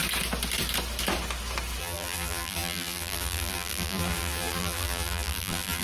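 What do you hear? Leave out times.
A kitchen knife chopping celery stalks on a plastic cutting board: irregular knocks of the blade striking the board, some sharper than others. A steady low hum runs underneath.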